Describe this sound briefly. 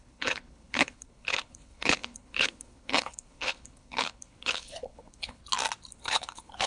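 Close-miked chewing of a mouthful of tobiko (flying fish roe).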